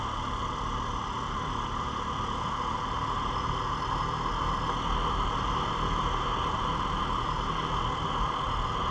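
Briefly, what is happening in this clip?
ATV engine and drivetrain running steadily at a constant cruising speed, with a continuous whine mixed into the drone.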